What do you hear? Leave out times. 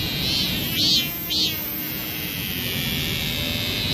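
A cicada singing.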